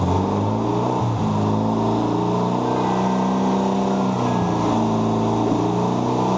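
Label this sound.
car engine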